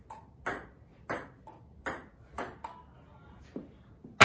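Table tennis rally: a plastic ball clicking off paddles and the table, a sharp tock roughly every half second, with a louder knock near the end.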